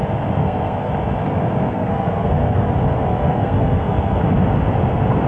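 Arora R50 Cappuccino 50 cc scooter under way at about 45 km/h: the small engine's steady drone mixed with wind and road noise, growing slightly louder as it speeds up.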